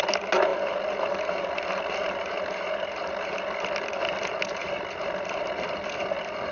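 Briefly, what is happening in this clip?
Mountain bike ridden over a gravel double-track.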